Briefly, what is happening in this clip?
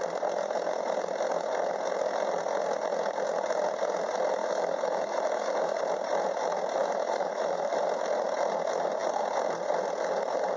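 Craftsman 6-inch metal lathe running steadily while its gear cutter cuts a tooth space in a steel gear blank.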